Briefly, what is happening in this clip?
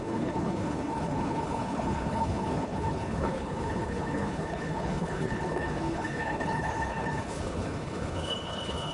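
An SMRT East West Line metro train pulling into the station and slowing to a stop, its whine sliding down in pitch as it slows.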